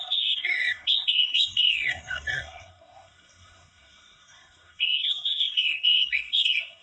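Oriental magpie-robin singing two loud phrases of whistled notes that glide up and down. The first runs about three seconds; the second begins about five seconds in and lasts about two seconds.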